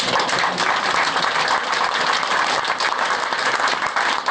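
Audience applauding: dense clapping from many hands that starts abruptly and keeps up steadily.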